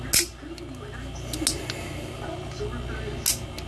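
Remington 870 trigger group handled bare in the hand: one sharp metallic click about a third of a second in as the hammer is cocked back onto the sear, then two fainter clicks of the parts being worked.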